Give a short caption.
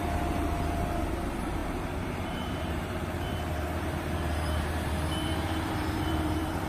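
Diesel engine of a small Komatsu crawler dozer running as it pushes soil.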